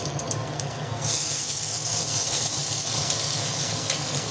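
Chopped onions dropped into hot mustard oil in a steel frying pan, starting to sizzle about a second in and sizzling steadily, with a few light taps of a spoon scraping the onions off the plate near the end. A steady low hum runs underneath.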